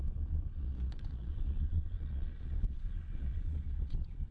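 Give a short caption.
Wind buffeting the microphone.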